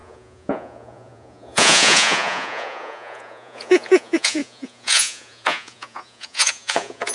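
A single loud shot from a Mosin-Nagant bolt-action rifle in 7.62x54R about one and a half seconds in, its report dying away over a second or so. It is followed by a run of sharp metallic clicks as the bolt is cycled, an action that is smooth for a Mosin.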